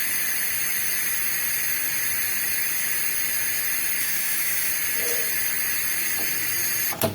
Sound effects > Objects / House appliances
Turning on a gas stove, leaving the flame for a bit and then turning it off
turn-on, cooker, stove, cook, cooking, gas-stove, kitchen, flame, burner, gas